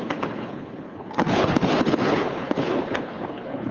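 Fireworks display: aerial shells bursting in quick succession, many sharp bangs close together, with a fresh, louder cluster of bursts about one and a half seconds in.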